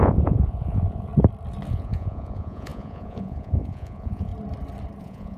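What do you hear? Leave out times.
BMX bike riding on asphalt.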